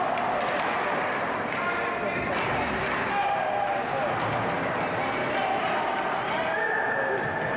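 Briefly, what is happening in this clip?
Ice hockey game sounds: voices calling and shouting across the rink, with sharp knocks and thuds from sticks, puck and players hitting the boards.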